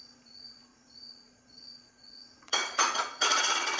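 A cricket chirping in a steady rhythm, short high chirps a little under twice a second. About two-thirds of the way in it is drowned by loud clattering and scraping as the salad is stirred in a glass dish.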